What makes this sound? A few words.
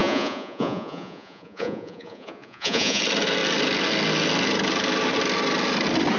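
angle grinder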